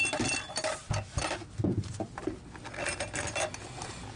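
Metal clinks and clattering as the Filter Queen Majestic vacuum's canister and parts are handled and set down, with a brief metallic ring near the start; the clatter comes in three spells and eases off near the end.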